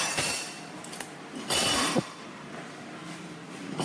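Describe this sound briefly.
Spoons clinking against ceramic plates, many short sharp clinks scattered all through.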